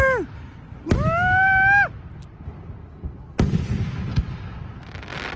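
Fireworks display: a firework whistle fades out at the start, then about a second in a sharp crack is followed by a second whistle, slightly rising, that lasts about a second. About three and a half seconds in a loud bang of a bursting shell.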